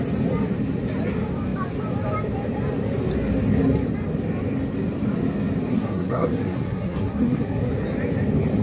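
Indian Railways express train's coaches rolling along the platform, a steady low rumble of wheels on rails, with voices faintly underneath.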